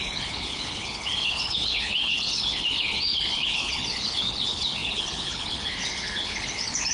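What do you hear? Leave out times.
Many small birds chirping and twittering at once, their short calls overlapping densely.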